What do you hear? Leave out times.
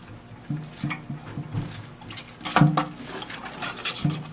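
Plastic toilet-tank parts knocking and scraping against the ceramic tank as the old fill valve is worked loose by hand: irregular knocks and rubbing.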